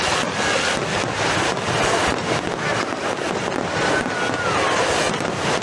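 Aerial fireworks going off in quick succession: continuous crackling with many sharp bangs.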